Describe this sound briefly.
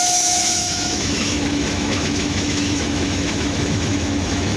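Inside the cab of a Hitachi PHA-20 diesel-electric locomotive under way: steady engine and wheels-on-rail running noise.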